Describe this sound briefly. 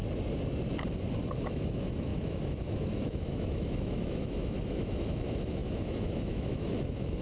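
Steady, deep rush of air streaming past the microphone of an A.I.R. Atos VR rigid-wing hang glider in an engineless glide on landing approach. It can pass for jet engines but is only airflow.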